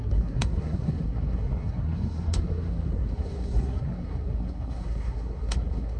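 Car running, a steady low rumble with three brief sharp clicks about a half, two and a half and five and a half seconds in.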